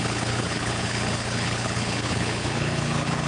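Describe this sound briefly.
Briggs & Stratton single-cylinder engine on a Toro walk-behind lawn mower, running steadily at speed.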